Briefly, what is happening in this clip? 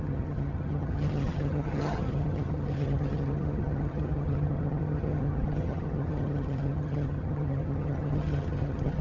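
Steady low rumble of a car's engine and tyres on the road, heard inside the moving car's cabin.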